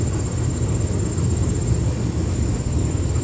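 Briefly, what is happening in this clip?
Outdoor ambience: insects trilling steadily at a high pitch over a constant low rumble.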